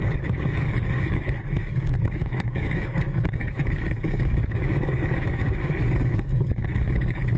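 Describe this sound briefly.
Ski running fast over snow, picked up by a camera mounted on the ski tip: a loud, steady, low rushing noise of the ski on the snow and wind over the housing.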